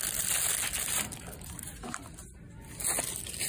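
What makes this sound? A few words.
crinkling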